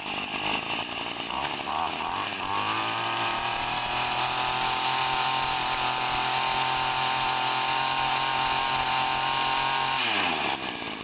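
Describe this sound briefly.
Stihl FS26C two-stroke brush cutter engine starting and idling.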